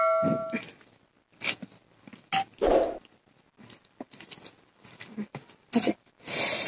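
A metal serving bowl ringing out after a spoon strikes it, fading within the first second. Then scattered chewing and smacking with a few small clicks and knocks from hands working rice on plates, and a short breathy noise near the end.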